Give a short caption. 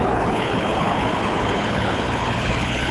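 Road traffic passing on a wide street: tyres and engines of vehicles going by.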